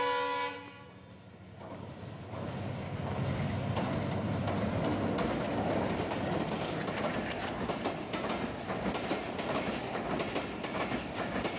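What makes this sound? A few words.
train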